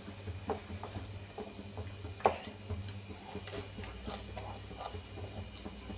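Wooden spatula stirring thick, bubbling kesari in a nonstick pan: soft scraping with scattered light taps, and one sharper knock about two seconds in. A steady high-pitched whine and a low hum run underneath.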